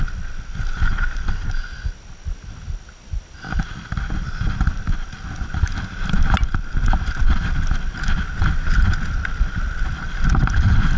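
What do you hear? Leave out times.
Mountain bike ridden fast over rough dirt singletrack, heard from a chest-mounted camera: wind rumble on the microphone with repeated knocks and rattles from the bike, and a steady high buzz.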